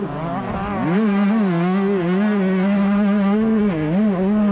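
Yamaha YZ125 single-cylinder two-stroke engine heard from onboard during a motocross race. It drops off the throttle briefly at the start, revs up sharply about a second in, and holds at high revs with a couple of short dips near the end.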